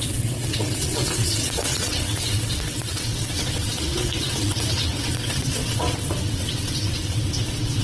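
Sliced shallots sizzling in hot oil with spluttered mustard seeds, stirred with a wooden spatula, with a steady frying hiss and scattered small clicks.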